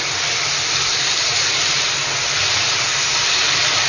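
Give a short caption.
Onion-tomato spice masala sizzling in oil in a nonstick kadhai while being stirred with a spatula. It is being fried (bhuna) with a splash of water so the spices don't burn, and the sizzle grows steadily louder.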